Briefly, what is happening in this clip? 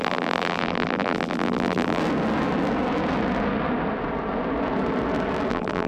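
F-16 Fighting Falcon's jet engine roaring as the fighter flies overhead.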